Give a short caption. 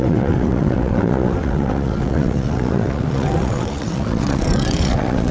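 Steady low rumble of a distant military fighter jet in flight, mixed with wind buffeting the microphone.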